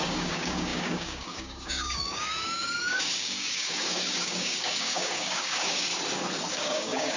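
Water spraying steadily from a handheld shower sprayer onto a dog in a bathtub. The spray starts about three seconds in, right after a brief rising squeal.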